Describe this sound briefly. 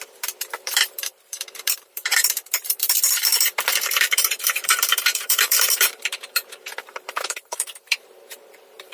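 A hand-lever farm jack being pumped under load, lifting a heavy hydraulic box on a dozer: bursts of rapid metallic clicking and rattling, with quiet pauses between them.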